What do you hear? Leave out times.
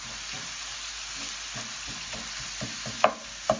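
Sliced onions sizzling in hot oil in a non-stick frying pan, stirred with a wooden spoon.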